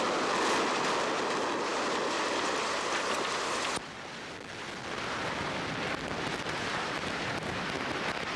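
Implosion of a nine-story reinforced-concrete office building: a dense barrage of demolition charges that drops off sharply about three and a half seconds in, followed by the deeper rumble of the structure collapsing.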